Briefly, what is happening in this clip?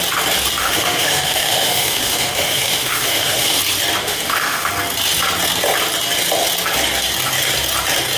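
Electric hand mixer running steadily on its lowest speed, its beaters clattering and scraping in the bowl as they cream butter and sugar.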